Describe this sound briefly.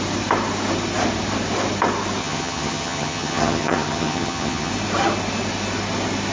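VulcanTec FC-500VC flatbed cutting plotter at work creasing card.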